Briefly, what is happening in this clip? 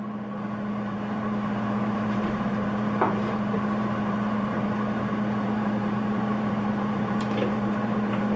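A steady electrical hum throughout.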